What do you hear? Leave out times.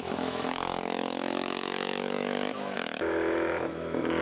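Racing motorcycle engines at speed, their pitch repeatedly rising and falling as they rev and sweep past, with a few abrupt jumps in the sound.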